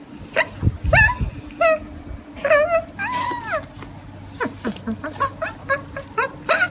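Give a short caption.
Beagle puppy whining and yipping over and over while it plays at biting a comb: short high cries, many sliding up or down in pitch.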